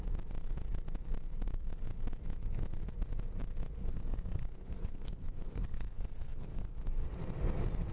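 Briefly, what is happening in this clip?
Steady road and wind noise of a car driving at highway speed, heaviest in the low end.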